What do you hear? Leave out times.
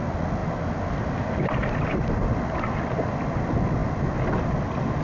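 Water lapping against the hull of a plastic sea kayak, with wind buffeting the microphone. There are a few light knocks.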